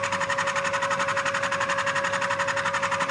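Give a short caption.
A vertical milling machine's end mill, dull and with long stick-out, side-cuts a cast iron straight edge while the spindle runs with a steady whine.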